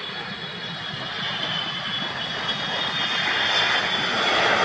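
Boeing 777-300ER jet airliner's GE90 engines and rushing air as it touches down and rolls out along the runway, the noise swelling louder over the last couple of seconds as the aircraft passes close by.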